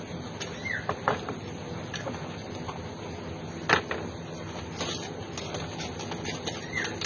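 Paper rustling with small clicks and taps as hands handle paper sheets and a small bundle on a wooden tray, with one sharper knock about three and a half seconds in. A few short bird chirps in the background.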